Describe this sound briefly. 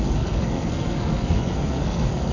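Car driving on a snowy, slushy road, heard from inside the cabin: a steady rumble of engine and tyre noise.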